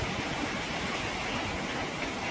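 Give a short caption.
Storm wind and heavy wind-driven rain: a steady rushing noise without let-up.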